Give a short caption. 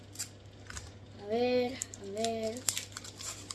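Paper wrapper of a Panini sticker packet being torn open by hand, with scattered crinkling and tearing crackles.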